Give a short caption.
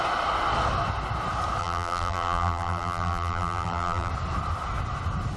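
Melbourne electric tram passing and running away.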